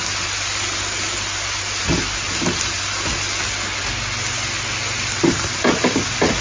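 Shrimp fried rice frying in a stainless steel pan: a faint steady sizzle, with a few soft taps about one and a half seconds in and again near the end.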